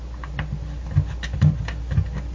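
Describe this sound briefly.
Small plastic clicks and rubbing from a personal cassette player being handled, as fingers work its switches and side volume wheel. The clicks come irregularly.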